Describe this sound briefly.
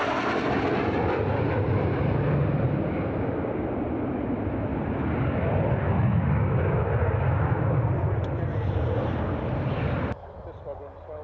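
Jet noise from a Blackburn Buccaneer's two Rolls-Royce Spey turbofans in flight.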